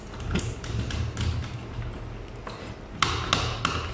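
Light taps and clicks of hands fitting a wire into a modular timer's terminal on a DIN rail, with scattered clicks at first and a quick run of about five sharper clicks near the end.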